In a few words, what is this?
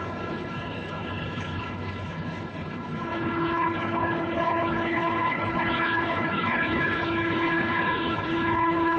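tone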